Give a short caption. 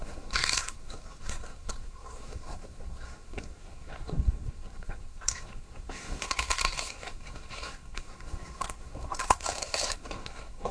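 A person biting and chewing crunchy food close to the microphone.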